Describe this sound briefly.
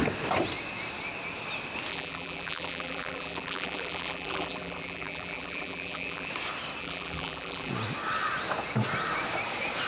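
Meadow ambience of insects trilling steadily with scattered bird chirps, broken by a handful of sharp clicks and a few soft thuds.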